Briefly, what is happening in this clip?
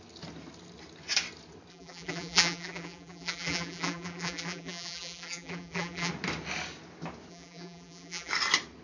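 Kitchen handling noise as chutney is hand-mixed in a plastic tub and dished onto a plate: irregular clatter and knocks of the container.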